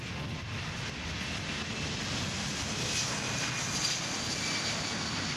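Boeing C-17 Globemaster III's four Pratt & Whitney F117 turbofans at takeoff power during the takeoff roll: a steady, loud, deep rumble with a faint high whine.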